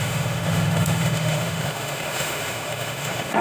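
A steady low machine hum that stops about two seconds in, then a short, loud clatter of metal cookware near the end, as a pot or its lid is handled.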